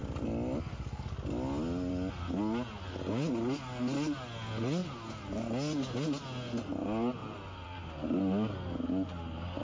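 KTM 150 XC-W two-stroke single-cylinder engine ticking over with a steady beat, then revving up and down repeatedly as the bike is ridden along a dirt trail, its pitch rising and falling once or twice a second.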